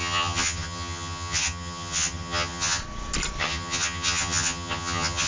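Computer keyboard being typed on: irregular key clicks, a few per second, as a word is typed out.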